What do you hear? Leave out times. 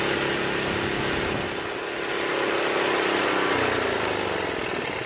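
Tecumseh engine of a Craftsman 522 two-stage snowblower running steadily while its carburetor mixture screw is adjusted so it will run without the choke.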